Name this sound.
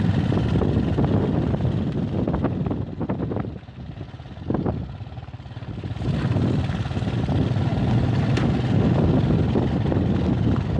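motorcycle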